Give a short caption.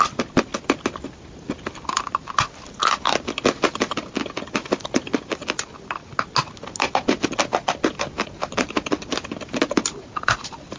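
A person biting and chewing a chunk of dry chalk: a dense run of crisp, dry crunches, with a few short pauses between bites.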